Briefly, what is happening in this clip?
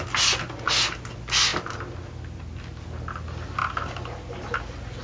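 Trigger spray bottle misting homemade wrinkle-release spray onto a hanging shirt.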